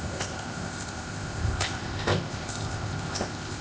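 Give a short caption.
Oil sizzling on a hot griddle (tawa) under a frying paratha, heard as a steady low hiss with scattered small crackles and pops.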